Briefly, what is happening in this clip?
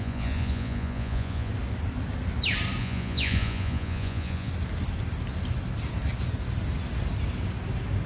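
Steady low outdoor rumble with a few faint ticks.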